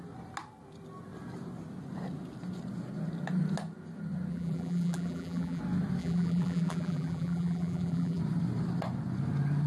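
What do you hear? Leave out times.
Gasoline poured from a plastic jerry can through a plastic bottle funnel into a motorcycle fuel tank.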